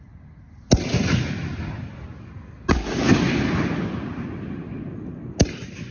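Golden Eye 6-inch canister shell fireworks firing and bursting: four sharp booms, two of them close together near the middle, each trailing off over a second or two.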